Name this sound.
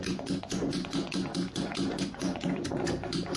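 whisking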